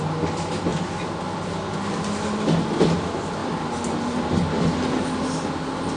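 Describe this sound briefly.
A JR 719 series electric multiple unit pulling away and gathering speed. Its motor and gear whine rises steadily in pitch, and the wheels click over rail joints, growing louder as the train accelerates.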